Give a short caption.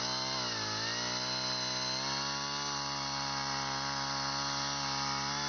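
Vintage Husqvarna 65 two-stroke chainsaw engine idling with a fast, even beat.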